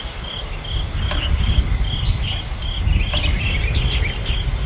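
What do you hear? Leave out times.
Outdoor ambience: an insect chirping in a steady, even pulse, with scattered short bird chirps.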